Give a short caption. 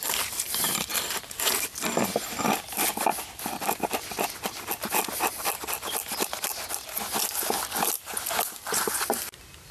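Wood cracking and splintering in quick, irregular snaps as a split board is worked apart by hand.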